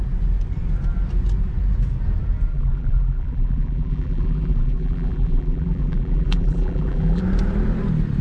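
Car interior noise while driving slowly: a steady low rumble from the engine and tyres.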